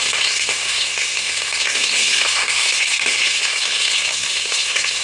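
Curry leaves and green chillies sizzling and crackling in hot oil with mustard seeds, cumin and dals: the tempering (popu) for upma frying. The sound is a steady sizzle with many small pops.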